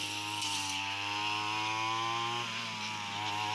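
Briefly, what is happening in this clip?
Backpack brush cutter's small petrol engine running under load while cutting grass, its pitch dropping and climbing again several times as the throttle is eased and opened, with a few sharp ticks.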